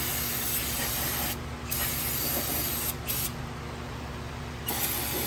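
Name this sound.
spray can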